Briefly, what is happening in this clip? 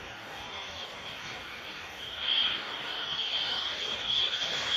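F-16 fighter jet's turbofan on a low approach: a high whine that grows louder as the jet closes in.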